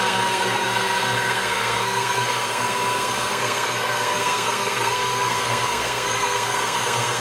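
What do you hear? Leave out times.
Electric pasta machine running steadily, its motor whining as the rollers turn to press a sheet of dough.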